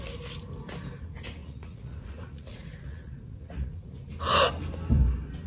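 Light handling noises of album packaging over a low steady hum, with faint scattered clicks; a short sharp gasp about four and a half seconds in, a low thump just after it, and two quick clicks near the end.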